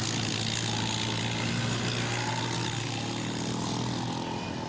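Quad bike engine running at a steady pitch.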